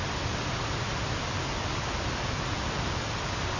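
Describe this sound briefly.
Steady rush of stream water.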